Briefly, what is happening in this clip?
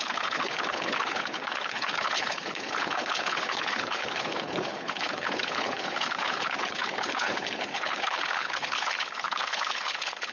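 Electric mountain bike clattering down a dirt singletrack: tyres crunching over dirt and roots with a dense, continuous rattle from the bike.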